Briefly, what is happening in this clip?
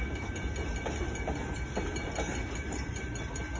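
Freight cars of a CSX train rolling past.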